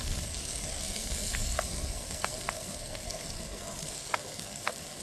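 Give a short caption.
Chopped onions sizzling in a hot frying pan on a Trangia Mini spirit stove.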